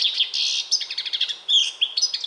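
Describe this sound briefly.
European goldfinch singing: long runs of rapid, high twittering chirps and trills, broken by a few short pauses.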